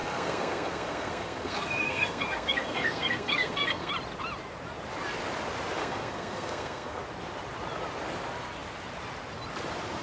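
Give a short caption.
Small waves washing onto a beach.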